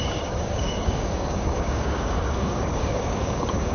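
Steady high-pitched insect trill over a low steady hum, with a few faint short falling chirps.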